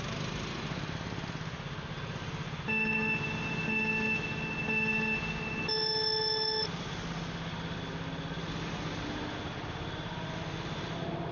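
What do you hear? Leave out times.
Race-start countdown.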